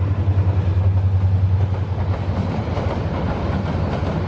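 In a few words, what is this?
passenger train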